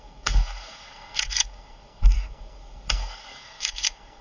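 Shotgun fired several times, the action cycled between shots with quick paired clacks and spent shells ejected.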